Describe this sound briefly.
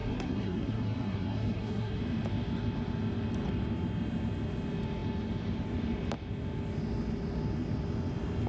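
Airbus A380's Engine Alliance GP7200 turbofans at climb power, heard inside the cabin over the wing during the climb-out: a steady, dense engine and airflow noise, heaviest in the low end, with faint steady tones.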